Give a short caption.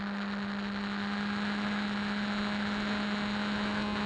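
Wind rushing over the onboard camera's microphone as the Bixler glides.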